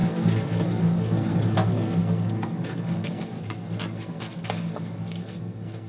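Orchestral film score fading out, leaving a steady low hum under scattered sharp clicks of boot footsteps.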